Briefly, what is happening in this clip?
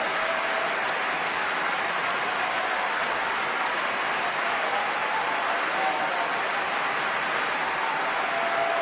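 Large opera-house audience applauding in a long, steady ovation, with scattered cheering voices, after a tenor aria: an ovation calling for an encore.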